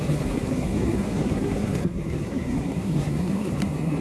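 Cabin noise of a Boeing 737-700 taxiing after landing: a steady hum from its CFM56 jet engines mixed with air rush, with one sharp click a little past halfway. The sound cuts off abruptly near the end.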